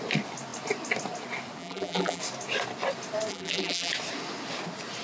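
Bernese mountain dog puppy nosing and chewing in grass, making irregular soft clicks, crackles and rustles.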